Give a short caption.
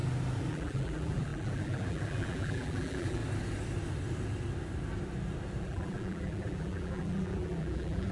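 City street traffic.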